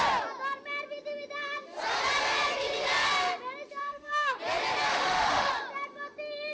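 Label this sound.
children chanting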